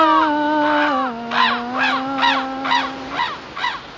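A corvid cawing in a quick run of short, arched calls, about two a second, over a voice humming a held note. The hummed note drops in pitch about a second in and stops shortly before the calls end.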